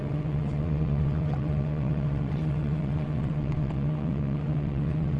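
An engine running steadily, a constant low hum that holds one pitch throughout, with a few faint clicks over it.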